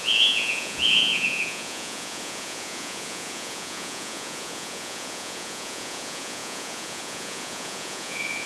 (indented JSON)
{
  "title": "Steilküste Brodau, Zum Gut, Schashagen, Deutschland - Birds in Funeral Forest",
  "date": "2018-11-16 17:14:00",
  "description": "This is a Stereo Recording of Birds having a chat in a Funeral Forest directly at the Baltic Sea. Recorded with a Zoom H6 and MS capsule",
  "latitude": "54.11",
  "longitude": "10.92",
  "altitude": "18",
  "timezone": "Europe/Berlin"
}